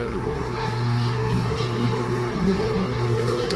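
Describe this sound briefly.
Electric motor of a floor-mounted TV lift humming steadily as it raises a 130-inch screen up out of the floor.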